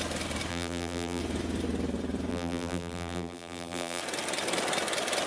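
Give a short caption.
Daewoo forklift's engine, fuelled from a propane tank, idling steadily.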